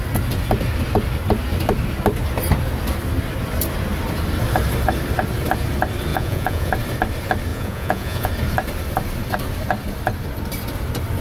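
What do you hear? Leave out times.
Steel meat cleaver chopping roast beef on a round wooden chopping block.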